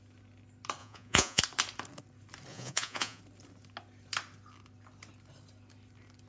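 Thin plastic crinkling and crackling as it is handled and squeezed: a cluster of sharp crackles about one to three seconds in and one more a little later.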